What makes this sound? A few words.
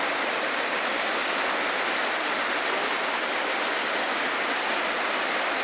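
waterfall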